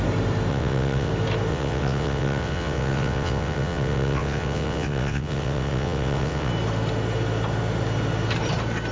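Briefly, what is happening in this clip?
LS compact tractor's diesel engine running steadily as it powers the backhoe, with a few brief knocks.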